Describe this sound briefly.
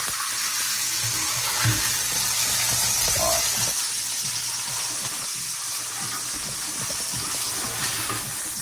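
Oil sizzling in a frying pan on the stove, a steady high hiss.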